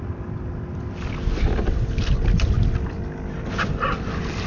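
Water lapping against a plastic kayak hull with wind on the microphone, and the clicks and rattles of fishing tackle being handled. The noise picks up about one and a half seconds in, with a few sharp clicks.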